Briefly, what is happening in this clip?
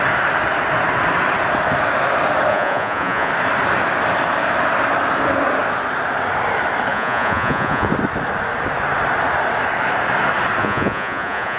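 Steady rush of multi-lane expressway traffic, cars passing continuously below.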